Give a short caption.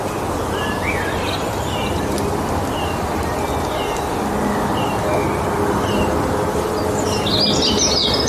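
Small birds chirping and twittering: many short high chirps.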